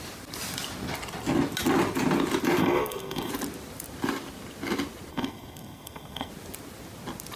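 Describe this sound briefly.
Crisp butter-and-sugar caramelized toast crunching: faint, irregular crunches and crackles, with a few sharper, louder clusters, as when a crisp crust is bitten or broken.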